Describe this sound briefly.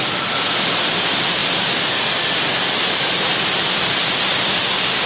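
Steady loud rush of water pumped over an indoor artificial sheet-wave surf ride.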